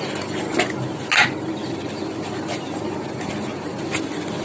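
A couple of sharp clicks or knocks from spice containers and a spoon being handled, the louder one about a second in, then a faint tick later, over quiet room noise.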